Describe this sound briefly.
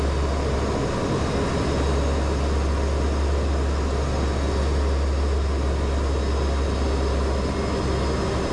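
Pratt & Whitney PT6A turboprop engine and propeller of a Cessna 208 Grand Caravan, heard as a loud, steady drone inside the passenger cabin.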